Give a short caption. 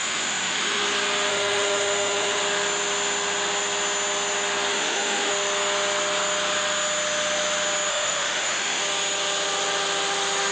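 Align T-Rex 500 electric RC helicopter running: a steady high motor-and-gear whine over a steady rotor hum.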